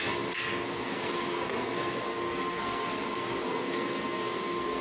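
Two metal clanks of tongs and steel in the first second. Then a steady whine and air rush from the coal forge's electric blower keeping the fire going.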